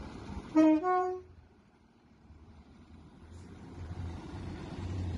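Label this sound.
train horn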